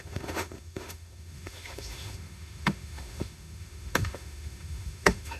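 Iron hoe blade chopping into the hard earth of a termite mound: a scrape and a few quick strokes at first, then single sharp blows about a second apart, the loudest a little before the end.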